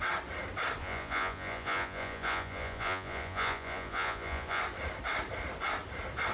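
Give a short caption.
Breath of fire, the Kundalini yoga breathing exercise.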